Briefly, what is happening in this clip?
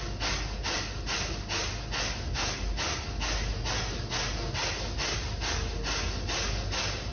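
Breath of fire.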